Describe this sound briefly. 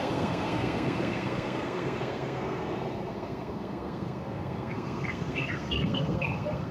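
Steady outdoor noise of wind on the microphone and distant road traffic.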